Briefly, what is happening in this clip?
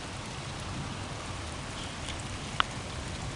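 Steady rain falling during a thunderstorm.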